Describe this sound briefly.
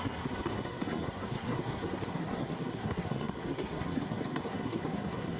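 Motorboat's outboard engine running at speed while towing, mixed with the rush of the churning wake and wind buffeting the microphone.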